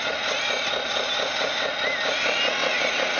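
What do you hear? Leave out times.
1/14-scale radio-controlled construction model running, with a steady engine-like drone and motor whine.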